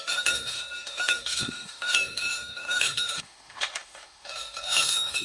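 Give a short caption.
Hand post driver clanging down on the top of an eight-foot copper ground rod as it is driven into the ground.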